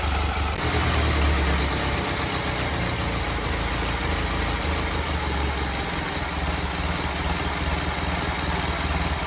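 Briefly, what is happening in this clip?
1928 Indian Ace 4's air-cooled inline four-cylinder engine running steadily at idle.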